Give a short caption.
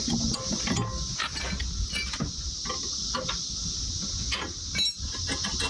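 Steady, high-pitched drone of a cicada chorus, with scattered metallic clicks and clinks of a socket and combination wrench working a mower blade's spindle nut.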